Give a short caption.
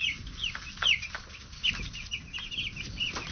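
A brood of 10-day-old broiler chicks peeping without pause, many short high chirps overlapping, with scattered light clicks and a low steady rumble underneath.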